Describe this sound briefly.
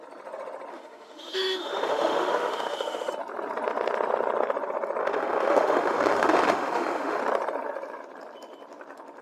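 Motorcycle engine running during a ride, with a fast, rattling mechanical beat.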